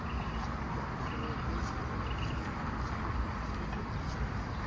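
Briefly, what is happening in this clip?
Steady city street background.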